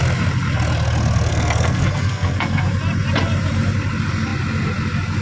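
Heavy diesel engine idling with a steady low rumble, with a few short sharp knocks about two and a half seconds in.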